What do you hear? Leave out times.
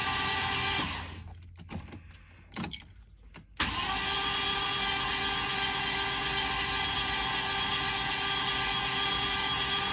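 Mercedes-Benz R107 500SL's M117 5.0 V8 being spun on its starter motor to build oil pressure.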